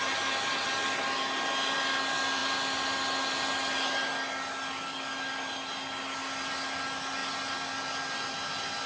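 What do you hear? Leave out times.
Handheld hair dryer blowing steadily on wet hair: a rush of air over a steady motor hum.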